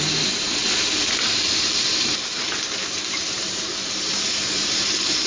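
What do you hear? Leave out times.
Thick slices of braised pork sizzling in a grill pan over an open wood-stove fire, with a few small pops.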